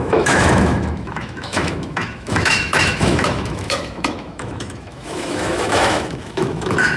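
Plywood formwork sheets being set down and shifted on a deck: a loud thud at the start and another just under a second later, then scattered knocks and taps, and a longer scraping sound around five and a half seconds in.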